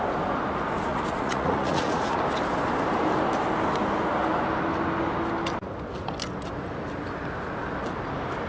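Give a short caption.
Steady hum of distant road traffic that slowly builds.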